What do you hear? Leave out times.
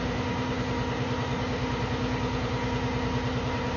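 Hino truck's diesel engine idling steadily while it warms up.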